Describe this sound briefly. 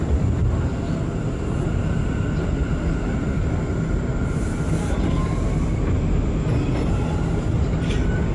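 R179 subway car running at speed in the tunnel: a steady low rumble of wheels on rail that grows a little louder.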